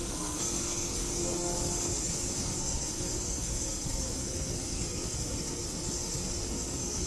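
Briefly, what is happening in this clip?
Automatic twin-spindle wood-turning lathe running, its cutters shaving two spinning wooden blanks into rounded knob shapes: a steady, loud machine-and-cutting noise with a high hiss and a few faint steady tones.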